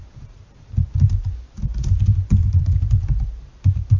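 Typing on a computer keyboard: after a short pause, a quick run of keystrokes starts about a second in and goes on in bursts until near the end.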